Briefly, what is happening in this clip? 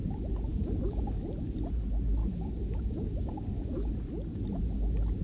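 Underwater ambience: steady low bubbling and gurgling of water over a deep rumble, unchanging throughout.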